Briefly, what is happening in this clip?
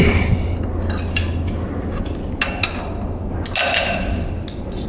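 Steel hex keys clinking as they are pulled from their holder and handled on a metal valve actuator: a dozen or so sharp metallic clicks, irregularly spaced, with a couple of longer, softer handling noises. A low steady machinery hum runs underneath.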